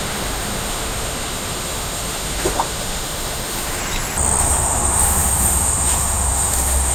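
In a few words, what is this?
insects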